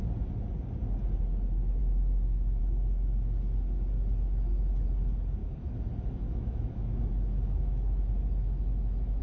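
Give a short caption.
2007 Scania R480 truck running at road speed, its diesel engine and road noise making a steady low rumble.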